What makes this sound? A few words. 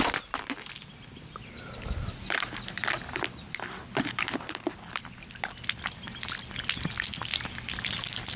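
soda can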